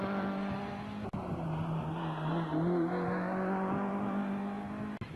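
Hillclimb race car's engine running hard at high, nearly steady revs as it drives past close by. The sound breaks off abruptly twice where the footage is cut, with the pitch a little lower after the first break.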